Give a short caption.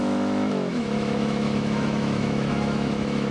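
2019 Royal Enfield Continental GT 650's parallel-twin engine through a Diablo full exhaust, pulling under steady acceleration.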